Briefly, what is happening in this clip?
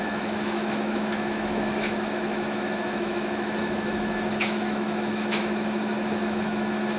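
Steady electrical hum of a moving trolleybus, heard from inside: a constant low drone with a fainter high whine over road noise.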